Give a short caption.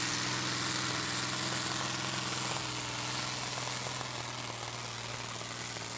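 A competition pulling tractor's engine running loud and hard, a heavy steady drone with a noisy upper edge.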